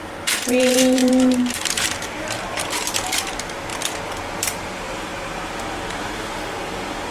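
Carrot-cake batter being poured and scraped out of a bowl into a parchment-lined foil pan: scattered clicks and scrapes of utensil against bowl, with a steady hum lasting about a second shortly after the start.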